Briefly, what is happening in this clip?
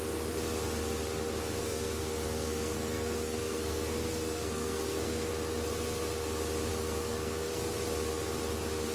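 Small boat's outboard motor running flat out at wide open throttle, a loud steady drone.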